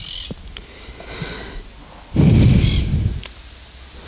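A man breathing close to a handheld microphone: a faint intake near the start, then a heavy exhale like a sigh, about a second long, a little past halfway.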